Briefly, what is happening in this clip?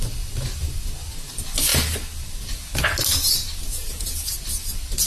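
Scattered sharp clicks and light knocks of hand tools against a TV circuit board while a soldering iron desolders a swollen electrolytic capacitor. There are about eight separate clicks.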